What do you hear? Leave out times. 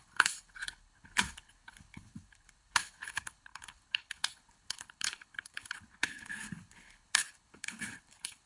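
Plastic snap-tab case of a WD Elements portable hard drive being pried open with a knife blade: irregular small clicks and scrapes as the blade works along the seam and the tabs give one by one.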